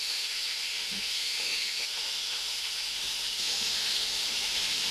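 Pieces of beef rib searing in hot oil in a pot, with a steady sizzle, as they are turned with tongs.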